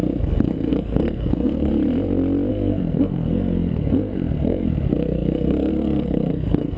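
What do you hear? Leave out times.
Dirt bike engine running and revving up and down over rough, rocky trail, with frequent knocks and clatter from the bike.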